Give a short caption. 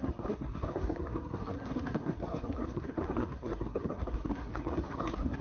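Wheeled garbage can rolling over thick loose gravel, its wheels grinding and rattling over the stones in a loud, continuous clatter, with crunching footsteps on the gravel.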